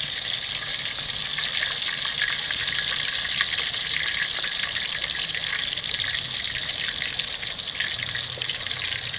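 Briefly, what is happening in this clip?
Chicken deep-frying in hot oil: a steady sizzle with fine crackling.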